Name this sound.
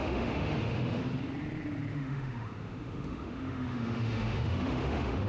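whale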